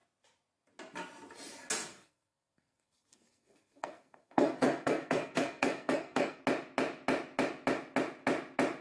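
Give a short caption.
A PDR knockdown punch is struck with a small hammer against a car door's sheet-metal skin, tapping down high spots to level a dent.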